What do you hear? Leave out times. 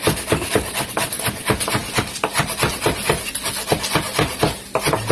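Chef's knife chopping cooked longganisa sausage on a wooden cutting board.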